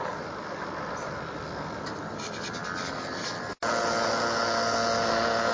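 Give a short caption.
Super Tigre .46 two-stroke glow engine of a radio-controlled Ultimate biplane running at a steady idle as the model taxis on a dirt strip.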